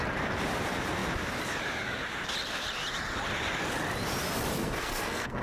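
Wind rushing over the microphone of a camera carried on a falcon in fast flight: a steady, even hiss with no let-up.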